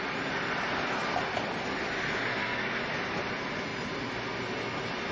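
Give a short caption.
CRH1E high-speed electric multiple unit running past: a steady rush of wheel and rail noise that swells and eases slowly, with a couple of light clicks from the wheels.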